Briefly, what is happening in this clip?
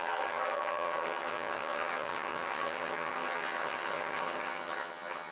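A crowd applauding.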